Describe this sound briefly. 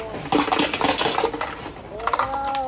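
Rustling and clinking of a dome tent's rainfly and fittings being handled and fastened over the tent, in irregular clicks and knocks.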